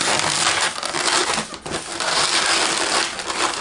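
Latex 260 modelling balloons rubbing and squeezing against each other and against the hands as one is twisted and locked into another's pinch twists: a continuous rubbing rustle with a brief dip a little under two seconds in.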